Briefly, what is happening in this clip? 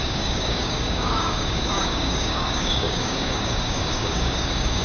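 A steady, high-pitched insect chorus.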